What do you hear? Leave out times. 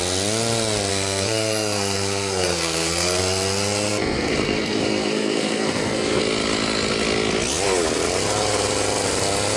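Stihl two-stroke chainsaw cutting along the top of a large log, its engine pitch dropping as the chain bites and rising again, over and over.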